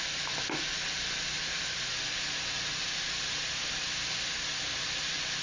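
Broccoli sizzling steadily in an oiled wok, with a single sharp tap about a second in.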